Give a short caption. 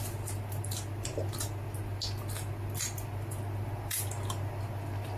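Mouth sounds of someone eating a soft cream bun: quiet chewing and finger-licking with wet smacks and clicks.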